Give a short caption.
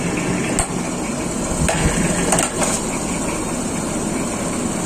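Evaporative air cooler running: a steady whir and hiss from its fan and circulating water.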